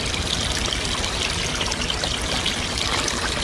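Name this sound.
water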